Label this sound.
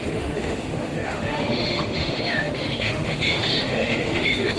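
bicycle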